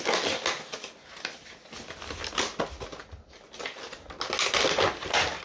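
Action-figure packaging being opened by hand: an irregular run of sharp clicks and scrapes.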